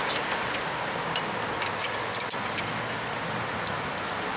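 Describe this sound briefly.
Light clicks and taps from a steel brake line being bent in a hand tube bender.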